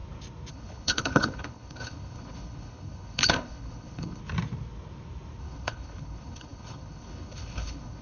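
Light clicks and taps of small hand tools being handled and set down on the workbench: a quick run of clicks about one and a half seconds in, one sharp click, the loudest, about three and a half seconds in, then a few softer taps and ticks.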